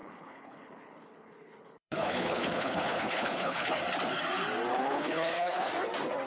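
A car's engine sound fades away after it has passed. Then, after an abrupt cut, a blue Lamborghini Aventador's V12 and a red Volkswagen Polo sleeper launch hard off a drag-race start line, their engine notes rising in repeated sweeps as they pull through the gears, with a noisy, tyre-squeal edge.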